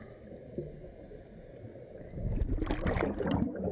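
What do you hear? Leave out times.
Scuba diver breathing through a regulator underwater.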